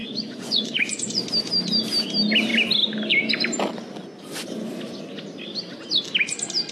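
Small birds singing, repeating phrases of quick falling chirps and a high trill, over a low steady hum. A couple of short knocks come from plastic toys being set down on the sand.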